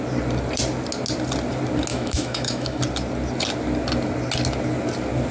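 Hard plastic LEGO figure parts clicking and tapping as hands handle and pose the Indoraptor figure: a dozen or so irregular sharp clicks.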